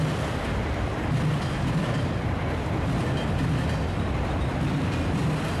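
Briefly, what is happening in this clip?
Autorack freight cars rolling past at close range: a steady, loud rumble of steel wheels on rail that swells and eases slightly as each car's wheels pass.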